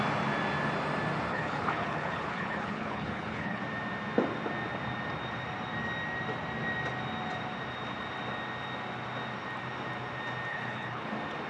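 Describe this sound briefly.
A city tram passing close by on a snowy street.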